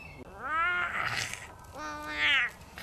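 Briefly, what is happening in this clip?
A young boy imitating a lion's roar with his voice.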